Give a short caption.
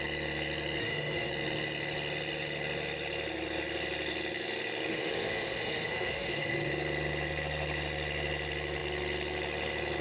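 Large farm tractor diesel engine running steadily while the tractor pushes chopped silage with a front blade.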